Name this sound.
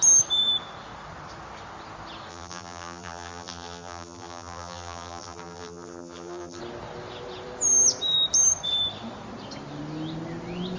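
bird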